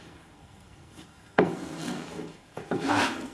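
A putty knife scraping across a resin-wetted fiberglass cloth patch on a boat hull, spreading the resin: two short scraping strokes, the first about one and a half seconds in and the second about a second later.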